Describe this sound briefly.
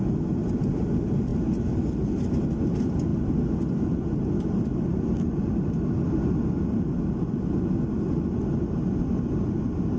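Jet airliner cabin noise from a window seat beside a turbofan engine in flight: a steady, dense rumble and rush.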